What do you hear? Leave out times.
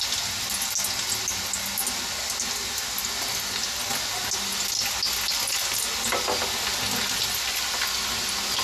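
Besan-coated peanuts deep-frying in hot oil in a kadai: a steady sizzle with frequent crackles and pops.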